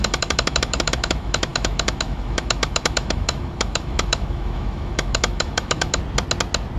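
Rapid runs of small plastic clicks from a computer mouse, about ten half a second in several bursts with short pauses, as a file list is scrolled down.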